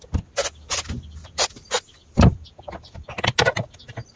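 Irregular clicks and knocks of a hand tool and parts working at the bolted flywheel cover of a JLO Rockwell 292 two-stroke engine. The heaviest knock comes about two and a half seconds in.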